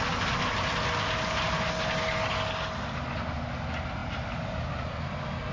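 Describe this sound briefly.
Heavy diesel harvest machinery running.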